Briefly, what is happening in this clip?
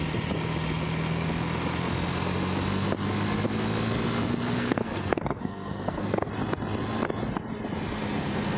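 KTM Duke 250 motorcycle's single-cylinder engine running under way.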